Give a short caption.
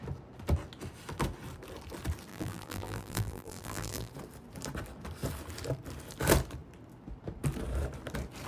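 Scissors cutting plastic packing tape on a cardboard box, and the tape crinkling and tearing as it is pulled off the cardboard. Irregular rustling with a few sharp clicks scattered through.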